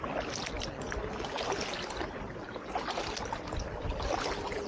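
Kayak paddling: paddle blades dipping and dripping in the water, with two sharp taps, one under a second in and one a little over three seconds in.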